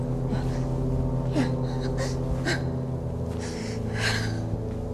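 Short, breathy gasps, about six of them, over a low, steady sustained drone.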